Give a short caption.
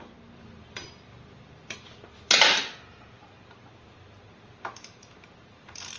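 Hand tools being handled during work on a motorcycle's front wheel: scattered light clicks and taps.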